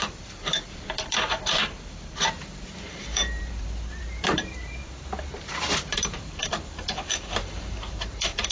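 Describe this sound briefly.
Irregular metallic clicks and clinks of hand tools against a Myford lathe's three-jaw chuck and steady as a workpiece is set up, with the lathe not running. They come in a few clusters.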